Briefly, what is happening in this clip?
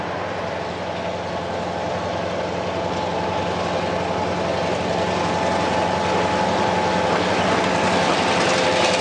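Two EMD diesel locomotives, a GP7 and an FP9 with 567 two-stroke engines, approaching under power with a train of autorack cars.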